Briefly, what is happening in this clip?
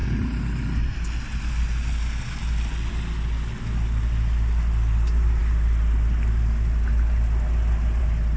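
A motorboat's engine running steadily while underway, with a rush of water and wind noise.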